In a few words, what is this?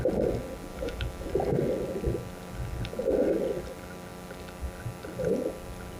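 underwater water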